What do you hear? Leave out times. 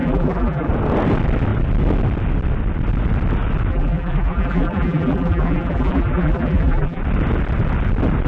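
Heavy wind buffeting on an action camera's microphone while riding an e-bike, a loud, steady rumble with no pitched sound in it.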